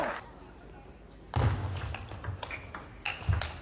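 A table tennis rally: the celluloid-type ball clicking sharply off rubber-faced bats and the table in quick succession, starting about one and a half seconds in, with a few dull thuds mixed in.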